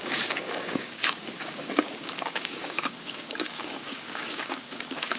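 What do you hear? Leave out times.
Close-miked biting and chewing of a bacon-and-jalapeño thick burger on a soft bun: quiet mouth sounds with small scattered clicks and crunches.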